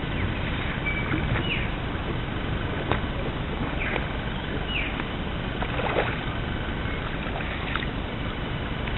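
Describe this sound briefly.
Water lapping against a Hobie Revolution kayak hull over a steady hiss.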